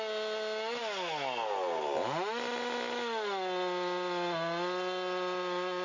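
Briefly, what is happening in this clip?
Ported, timing-advanced Stihl MS 261 C two-stroke chainsaw at full throttle, cutting through a large square timber block.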